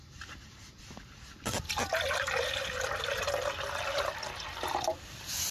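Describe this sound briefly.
Camp cooking kit being handled, with scattered clicks and knocks.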